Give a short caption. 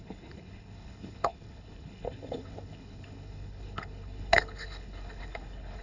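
A radio-controlled airboat's motor and propeller hum at low throttle, the pitch drifting up and down as the throttle changes, over a steady low rumble.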